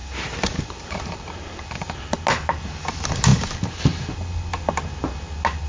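Scattered light clicks and taps of hand handling, at irregular intervals and loudest about two seconds in, over a low steady hum.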